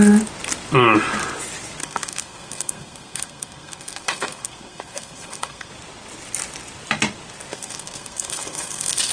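Plastic shrink-wrap on a CD case being picked at and peeled, giving scattered small crackles that turn into dense crinkling near the end. About a second in, a voice makes a short sound sliding down in pitch.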